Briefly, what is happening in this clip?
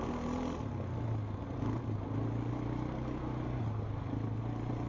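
Kymco 300 quad's single-cylinder four-stroke engine running as the quad is ridden along a dirt trail, its pitch rising and falling a little with the throttle.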